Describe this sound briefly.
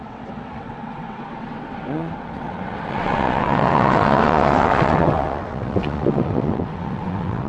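A pickup truck passing by on the road.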